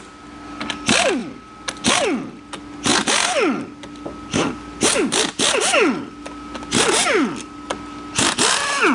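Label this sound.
power tool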